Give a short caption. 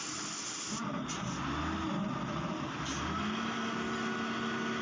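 Engine of a large Toyota forklift revving up and down as it lifts and carries a bundle of steel reinforcing bars, with three bursts of high hiss.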